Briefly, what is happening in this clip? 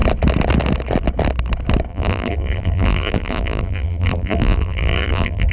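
YT Capra 27.5 mountain bike riding fast down a dirt trail, heard from a bike-mounted GoPro: wind rumbling on the microphone over tyre noise and constant rattling of the bike over rough ground.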